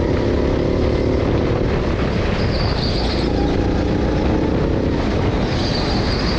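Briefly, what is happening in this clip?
Go-kart engine heard on board.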